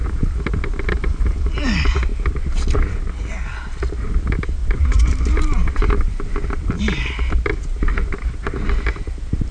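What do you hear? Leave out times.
A climber's short breaths and wordless vocal sounds, with scattered clicks and scrapes of hands and climbing gear against rock, over a steady low rumble on the microphone.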